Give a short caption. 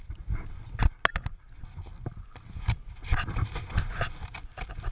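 Metal clicks and knocks of carabiners and lanyard hardware being handled, mixed with footsteps on a dirt path, over a low rumble. The knocks come in irregular clusters.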